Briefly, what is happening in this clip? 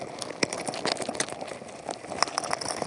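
Underwater crackling and clicking heard through a camera's waterproof housing on the floor of a crab trap, with scattered sharp knocks.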